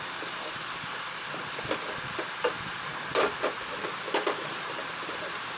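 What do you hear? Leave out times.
Plastic top cover of an Epson L120 inkjet printer being fitted and pressed down onto its base: a scattered series of sharp plastic clicks and knocks.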